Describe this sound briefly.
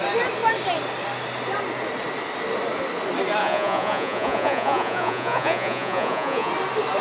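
Model train of a diesel locomotive and tank cars rolling past close by.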